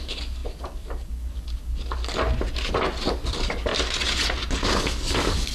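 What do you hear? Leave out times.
Paper crinkling and rustling in the hands, an irregular run of short crackles, as a folded paper poster and other album inclusions are handled.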